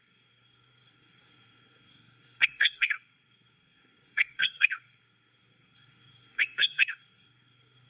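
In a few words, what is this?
bulbul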